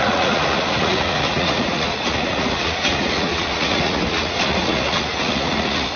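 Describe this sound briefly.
A freight train hauled by an EF66 electric locomotive passing close by at speed.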